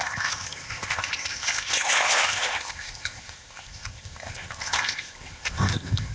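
Water splashing and trickling as a patí catfish is let go back into the river. A low rumble comes near the end, then the sound cuts off suddenly.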